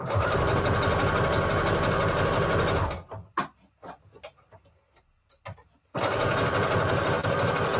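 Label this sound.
sewing machine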